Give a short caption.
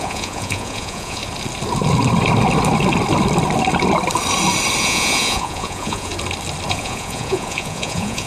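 Scuba diver breathing through a regulator underwater.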